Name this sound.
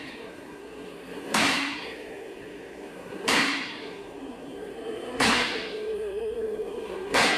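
hammer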